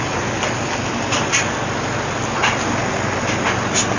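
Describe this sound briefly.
Steady low hum with a few faint, scattered clicks and taps.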